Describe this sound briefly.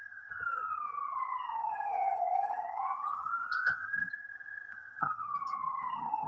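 Emergency vehicle siren wailing.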